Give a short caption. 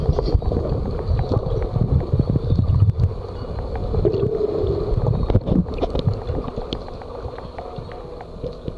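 Muffled underwater gurgling and rumbling of water moving around the camera, coming in uneven surges.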